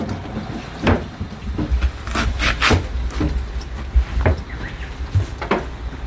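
Kitchen knife working on an onion on a wooden cutting board: a handful of separate, irregular knocks with soft rubbing and handling noise between them.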